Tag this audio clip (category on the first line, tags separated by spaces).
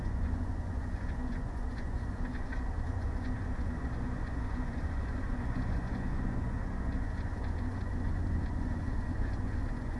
Soundscapes > Nature
field-recording phenological-recording raspberry-pi soundscape natural-soundscape weather-data alice-holt-forest Dendrophone modified-soundscape artistic-intervention sound-installation nature data-to-sound